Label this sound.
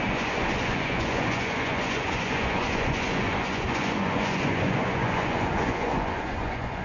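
train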